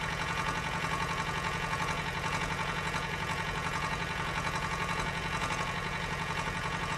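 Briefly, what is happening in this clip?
An engine running steadily: an even mechanical hum that holds the same pitch and loudness throughout.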